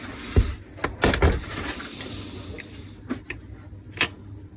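Handling noises from a cordless drill being taken apart: a rustling scrape, one sharp click just over a second in, then a few lighter knocks as the motor and gearbox are worked out of the plastic housing.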